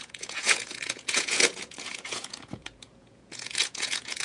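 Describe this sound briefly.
Foil wrappers of 2023 Panini Prizm hobby card packs crinkling and tearing, with trading cards being handled and slid against each other, in irregular rustling bursts with short pauses.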